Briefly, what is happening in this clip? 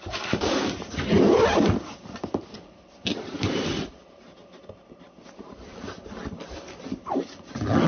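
Zipper of a fabric IKEA STUK storage case being pulled shut in several strokes.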